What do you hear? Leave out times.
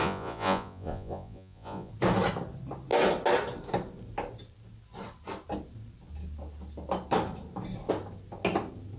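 Irregular metallic clinks, knocks and clatter of hand tools being worked and set down.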